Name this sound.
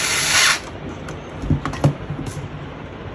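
electric screwdriver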